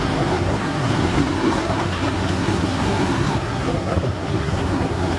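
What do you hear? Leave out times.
Hydraulic demolition excavators crushing reinforced concrete with crusher and pulverizer jaws: the machines run continuously while concrete cracks and grinds and steel scrapes.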